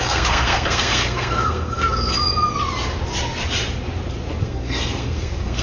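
A Beauceron puppy whining, with one thin drawn-out whine that falls slightly in pitch about one and a half seconds in, among footsteps and knocks on a tile floor.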